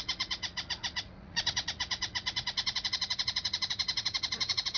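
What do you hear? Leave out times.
Oriental dollarbird (tengkek buto) calling in a fast, unbroken run of repeated notes.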